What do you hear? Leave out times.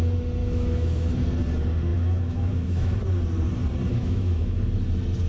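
Volvo EC700CL excavator's diesel engine running steadily under working load, heard from inside the cab as a low, even drone with a steady hum above it while the boom and bucket are worked.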